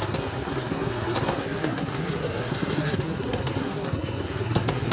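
A small engine running steadily, with rapid even pulses and scattered sharp clicks over it.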